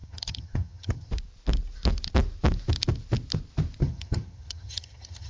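Camera handling noise: a quick, irregular run of thumps and knocks on the microphone, a few a second, loudest in the middle and stopping near the end.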